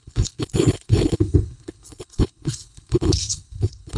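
Large scissors snipping through thin cardstock in a few short cuts, trimming a piece flush along its edge, with a pair of dull knocks on the table about one and a half seconds in, the loudest sounds here.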